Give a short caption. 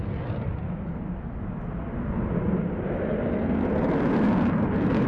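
Eurofighter Typhoon's twin Eurojet EJ200 turbofan engines at display power as the jet banks overhead.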